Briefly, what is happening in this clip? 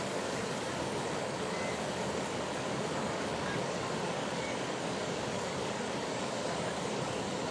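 Steady rushing noise of ocean surf breaking near shore, mixed with wind on the microphone.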